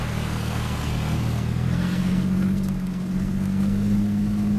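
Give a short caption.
4x4's engine pulling under load up a steep dirt hill climb, heard from inside the vehicle.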